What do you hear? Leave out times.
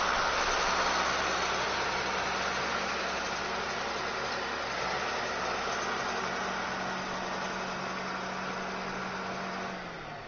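John Deere 8760's 10.1-litre six-cylinder turbo diesel running steadily.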